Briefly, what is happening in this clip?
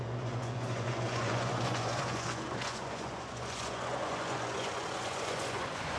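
A pickup truck drives up and comes to a stop.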